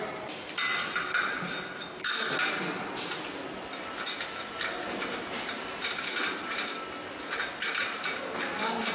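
Sharp knocks and clicks over a steady background noise: two loud knocks in the first few seconds, then a run of lighter, irregular clicks and taps.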